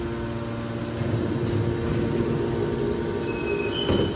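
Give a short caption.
Electric motors and hydraulic pump of a scrap-metal baler running with a steady hum and whine.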